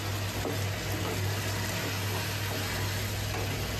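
Potato and pumpkin curry sizzling in a kadai while a spatula stirs it, with a few light knocks of the spatula against the pan over a low steady hum.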